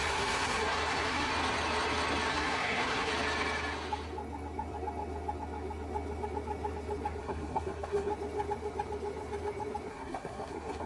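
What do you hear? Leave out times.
Metal lathe running.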